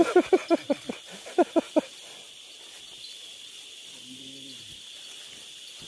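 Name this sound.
insects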